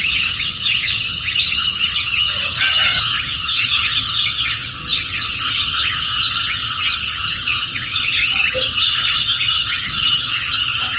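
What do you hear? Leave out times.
Dense, steady dawn chorus of tropical forest wildlife: many overlapping rapid chirps and trills from frogs, insects and birds calling together.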